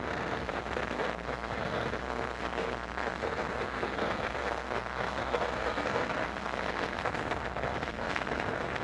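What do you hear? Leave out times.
Steady riding noise from an e-bike with a Bafang BBSHD mid-drive motor under way.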